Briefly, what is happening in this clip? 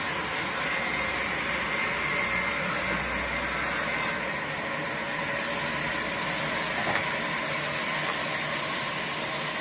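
Sawmill band saw running steadily.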